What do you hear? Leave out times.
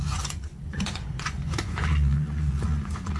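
Small cardboard cosmetics box being handled and opened by hand: an irregular run of light clicks, scrapes and crinkles of card and packaging, over a steady low hum.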